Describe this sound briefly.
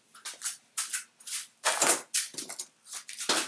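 Irregular metal clicks and clinks as a steel barrel nut is turned by hand onto the threads of an AR-15 upper receiver and a barrel nut wrench is handled against it.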